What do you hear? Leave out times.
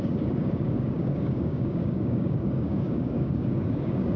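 Steady roar of a Boeing 737-900ER heard inside the cabin during the climb after take-off: its CFM56-7B turbofan engines and the airflow over the fuselage make a constant, even drone.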